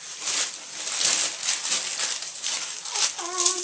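Wrapping paper rustling and crinkling as presents are unwrapped, in a run of crisp strokes. A little before the end comes a short wavering whine.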